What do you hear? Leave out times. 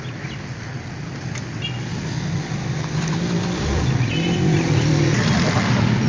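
An engine running.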